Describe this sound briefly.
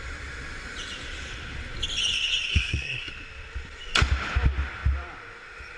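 Electric go-kart motor whining and fading as the kart slows, tyres squealing briefly.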